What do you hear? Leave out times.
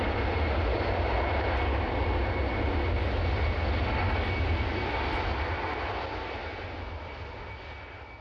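Jet airliner engines.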